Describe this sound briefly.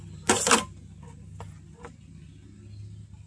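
Wire-mesh crawfish trap handled and shaken over a plastic bucket: scattered clicks and rattles of the mesh.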